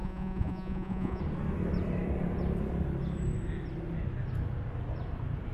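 City street ambience: a steady traffic rumble that swells as a vehicle passes in the middle, with a short high chirp repeating about every half second.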